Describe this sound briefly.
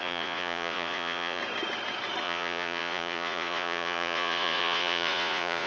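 Off-road 4x4's engine working hard up a steep muddy climb, its pitch rising and falling with the throttle.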